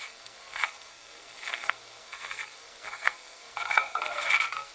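A small threaded cap being twisted out of the butt end of a wooden axe handle. It makes a series of short scraping squeaks as the threads turn, about six in all, with the longest just before the end.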